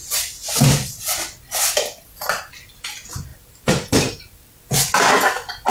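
Goods being packed into a cardboard box: a series of short knocks, rustles and scrapes as items are set down and shifted inside it. The loudest is a longer scrape about five seconds in, followed by a sharp knock just before six seconds.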